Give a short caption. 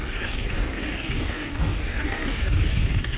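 Mountain bike riding down a frozen dirt trail: tyres rolling and rattling over the ground, with wind gusting on a chest-mounted GoPro's microphone, the rumble swelling and dipping throughout.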